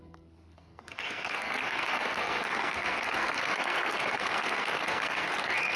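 The last chord of a string orchestra fades into a brief hush, then the audience breaks into steady applause about half a second in.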